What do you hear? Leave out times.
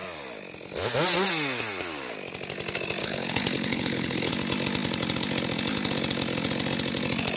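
Stihl two-stroke chainsaw cutting through log rounds at full throttle, its pitch wavering under load. It eases off and revs a few times between two long cuts.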